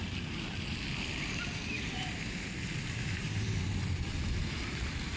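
City street ambience: a steady hiss and low rumble of traffic, growing a little louder toward the end.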